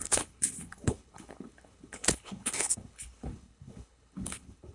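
Handling noise from a phone being carried with its lens covered: irregular rustles and knocks of cloth rubbing on the microphone.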